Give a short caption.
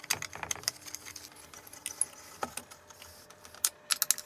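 Small metal clicks and rattles of screws and mounting nuts being worked with a screwdriver on an aluminium mounting plate. Irregular ticks throughout.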